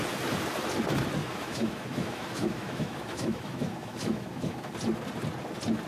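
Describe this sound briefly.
Rain on a car, heard from inside the cabin.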